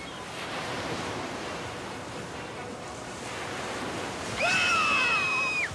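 Steady rushing noise like surf or sloshing water. Near the end a loud, high, whistle-like tone is held for about a second, then a quick squeak dips and rises in pitch.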